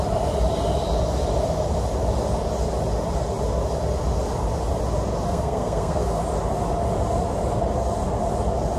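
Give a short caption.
A Kinki Sharyo–Kawasaki electric multiple-unit train of the MTR Tuen Ma Line running at speed between stations, with steady running noise throughout.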